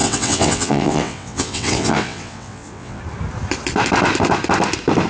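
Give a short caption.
Paintball markers firing rapid strings of shots in several bursts.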